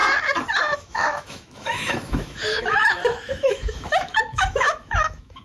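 Young women laughing hard in short repeated bursts, mixed with quick knocks and handling noise.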